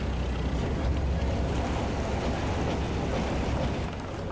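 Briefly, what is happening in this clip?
Narrowboat's engine running steadily: a low rumble.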